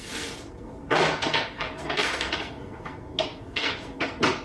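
Tarot cards being handled and laid down: a string of sharp slaps and taps, the loudest about a second in, then a quick run of lighter ones and a few more near the end.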